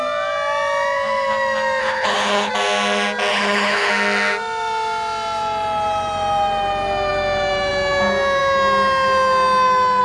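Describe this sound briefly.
Fire truck sirens.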